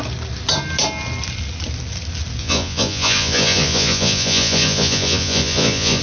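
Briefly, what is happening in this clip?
Fried rice stir-fried in a hot carbon-steel wok: egg and rice sizzle in the oil while a metal ladle scrapes and knocks against the wok again and again. A steady low rumble from the gas wok burner runs underneath.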